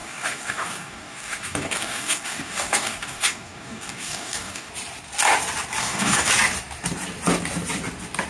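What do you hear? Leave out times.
Paper being handled.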